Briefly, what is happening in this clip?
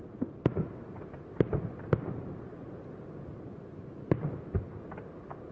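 Aerial fireworks display: shells bursting in sharp bangs at irregular intervals, sometimes several in quick succession, over a steady low rumble.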